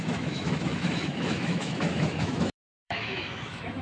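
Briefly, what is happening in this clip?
Park toy train running along its narrow-gauge track, a steady low rumble with voices over it.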